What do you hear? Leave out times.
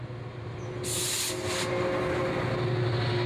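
Train at the station.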